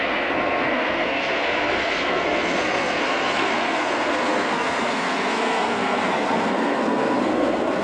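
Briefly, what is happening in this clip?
Panavia Tornado jets flying past on approach with landing gear down: loud, steady jet engine noise from their twin turbofans.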